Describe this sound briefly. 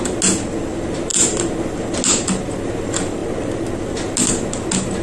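Tester screwdriver tip picking and scraping at a faulty LED on a bulb's metal LED board, prying the LED off so it can be bypassed.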